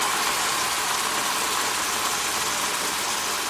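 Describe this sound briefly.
Water and ramen noodles sizzling and boiling hard in a smoking-hot cast iron wok: a steady hiss.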